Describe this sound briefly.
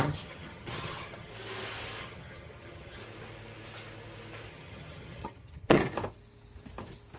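Knocks and clatter of things being handled while packing up, over a steady low hum.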